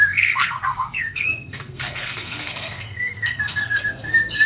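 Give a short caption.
White-rumped shama (murai batu medan) singing vigorously and almost without pause in its cage. It gives a long, varied run of quick rising and falling whistled notes, rapid trills and a few longer level whistles.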